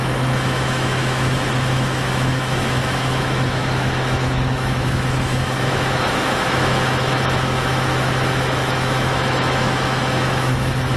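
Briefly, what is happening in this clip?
Finwing Sabre model plane's pusher motor and propeller running at a steady throughput, with a strong low propeller hum and a rush of air over the onboard microphone. The pitch briefly dips a couple of times, as the throttle eases off.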